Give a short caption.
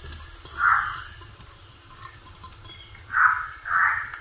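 Chopped onion tipped into hot oil in a kadai.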